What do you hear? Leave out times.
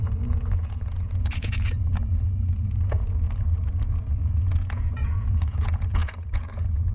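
Wind buffeting a rider-mounted camera's microphone while mountain biking on a dirt singletrack: a steady, loud low rumble. Frequent clicks and rattles come from the bike jolting over the rough trail.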